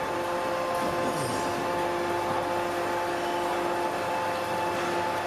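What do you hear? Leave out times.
Shisha charcoal briquette press running.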